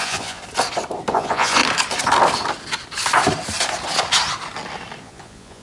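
Pages of a hardcover picture book being turned by hand: a series of crisp paper rustles and swishes over about five seconds, then stopping.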